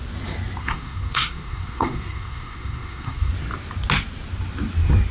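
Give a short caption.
The glued plastic casing of a Microsoft Surface Pro power adapter cracks along its seam as a screwdriver pries it open.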